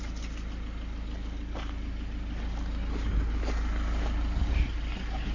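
Iveco Daily tipper truck's engine idling with a steady low hum, with a few faint crunches of footsteps on gravel.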